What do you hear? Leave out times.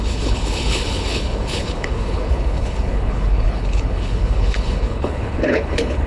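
Baby stroller's wheels rolling along a path: a steady rumble with scattered sharp clicks and short rattles.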